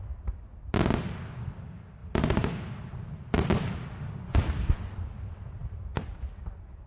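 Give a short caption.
Daylight fireworks.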